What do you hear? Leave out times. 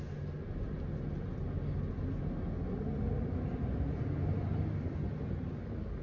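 Running sound of a Hino Blue Ribbon City Hybrid diesel-electric city bus heard from inside.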